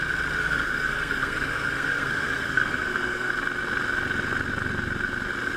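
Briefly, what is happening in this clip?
Rumble and wind in a glider cockpit on a dirt runway.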